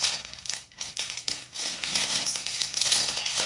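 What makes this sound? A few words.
plastic bag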